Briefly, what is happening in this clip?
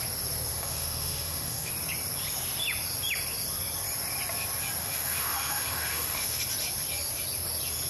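Outdoor ambience: a steady high-pitched drone of insects, with birds chirping and calling on and off.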